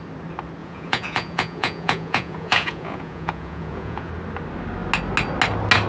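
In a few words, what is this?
hammer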